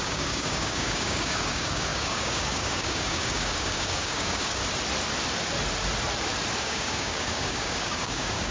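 Steady rush of a fast, shallow river running over rocks and small rapids.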